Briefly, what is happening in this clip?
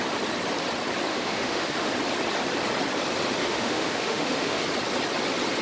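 Heavy thunderstorm rain pouring down steadily, a dense, even hiss of water.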